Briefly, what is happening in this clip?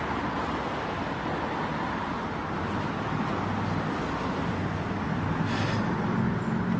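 Road traffic passing on a street, a steady rush of cars and tyres.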